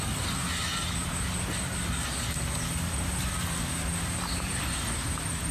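Close-up mouth sounds of a person chewing food, with a few faint soft clicks, over a steady low hum.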